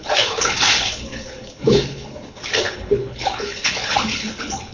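Water splashing in uneven handfuls as a man rinses his face over a bathroom sink after shaving, with one louder splash about one and a half seconds in.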